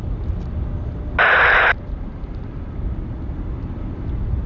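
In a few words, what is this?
radio static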